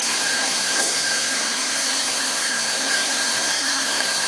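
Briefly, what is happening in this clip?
Leister hot-air plastic welding gun running, its blower and heater giving a steady blowing hiss with a thin steady whine.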